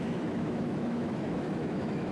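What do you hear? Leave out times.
Moscow metro trains and station.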